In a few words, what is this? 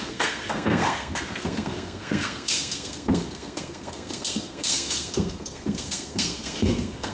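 picture frame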